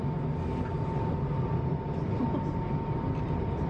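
Loud street-party DJ sound system played into a crowd, picked up as a dense, muffled low rumble with a steady high tone running through it, and crowd voices mixed in.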